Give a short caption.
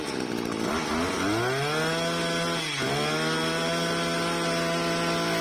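Small 23cc two-stroke brush cutter engine running.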